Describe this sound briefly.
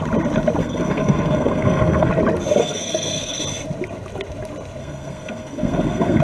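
Scuba diver breathing through a regulator underwater.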